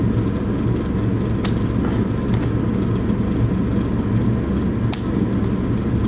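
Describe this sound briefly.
A steady low hum and rumble, with a few faint clicks scattered through it.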